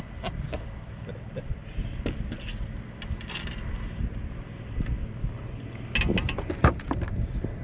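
Wind rumbling on the microphone, with scattered knocks and a short splashy rustle as a hooked freshwater drum is grabbed at the boat's side and lifted aboard; the loudest knocks come about six and a half seconds in.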